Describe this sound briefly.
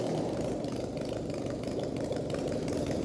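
BMW K100 RS 4-valve's inline-four engine started with its exhaust system removed, so it runs straight out of the open exhaust ports. A brief crank.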